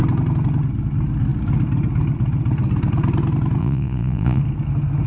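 Harley-Davidson motorcycle's V-twin engine running at low speed while riding on a dirt road, heard from on the bike as a steady, low, pulsing beat.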